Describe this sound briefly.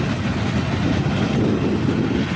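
Union Pacific diesel-electric freight locomotives passing close by, their engines droning.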